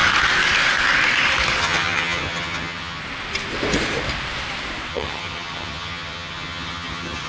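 HO-scale container wagons rolling along KATO Unitrack, their metal wheels giving a steady rushing rattle on the rails that is loudest for the first two seconds or so and then drops lower. There is a single knock about four seconds in.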